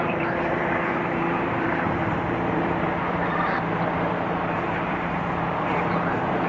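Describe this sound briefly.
Heavy truck engine running steadily at idle, a constant low hum over a background rumble.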